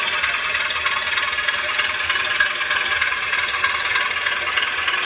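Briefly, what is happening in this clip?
Sound decoder of an H0-scale model of a Czech class 751 'Bardotka' diesel locomotive playing a running diesel engine through its small speaker as it hauls a freight train.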